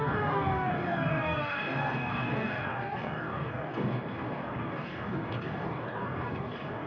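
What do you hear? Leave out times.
Fire engine siren wailing and winding down.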